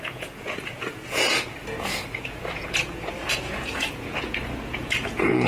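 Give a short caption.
A person chewing a mouthful of rice and pork.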